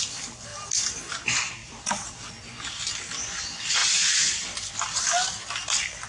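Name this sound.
rustling leaves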